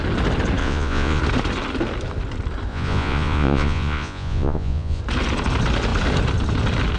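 Wind buffeting the camera microphone while a mountain bike rolls fast down a dirt jump trail, with tyre rumble and a few knocks over the bumps.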